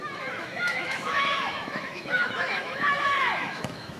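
Voices shouting and calling out across a football pitch, unclear and not close to the microphone.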